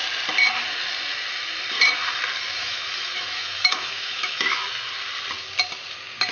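Raw rice and vegetables sizzling in hot oil and masala in a pressure cooker as a spatula stirs them, the rice being roasted in the spices. The spatula clinks sharply against the metal pot about six times.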